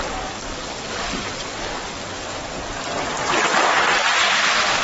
Soundscapes > Nature
Gentle waves with pebbles moving
Gentle waves lapping on shore. Small pebbles are moving as the waves die out on the beach.
sea, gentle, waves, shifting